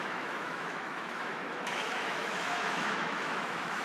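Ice hockey game in play in an indoor rink: a steady wash of arena noise from skates on the ice and the small crowd, with one sharp click about two seconds in.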